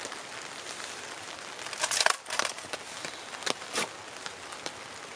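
Wood cracking and creaking as a froe is levered through a board to split off a wooden roof shingle, with several sharp cracks between about two and four seconds in, over a steady hiss of rain.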